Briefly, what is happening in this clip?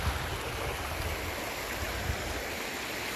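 Steady rushing of flowing water, as of a stream, at an even level throughout.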